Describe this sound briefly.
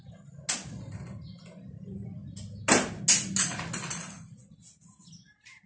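Knocks and clatter of parts being handled during work on a motor scooter.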